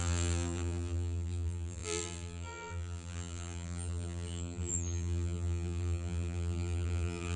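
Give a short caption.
Steady low rumble of a moving road vehicle heard from inside the cabin.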